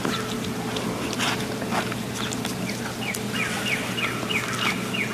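A small bird calling in the background: a quick series of short descending chirps, about four a second, starting a little under three and a half seconds in, with a few scattered faint clicks earlier.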